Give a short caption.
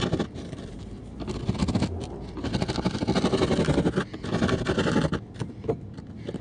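Hand tool scraping glued ballast and cork underlay off a model railway baseboard as old track is ripped out.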